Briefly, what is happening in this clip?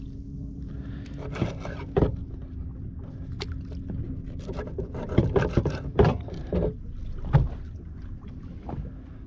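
A fillet knife cutting bait fish on a plastic cutting board, with scattered sharp knocks and scrapes of knife and hands on the board, over a steady low hum.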